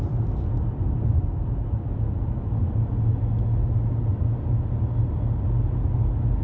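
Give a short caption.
Car driving, heard from inside the cabin: a steady low rumble of road and engine noise.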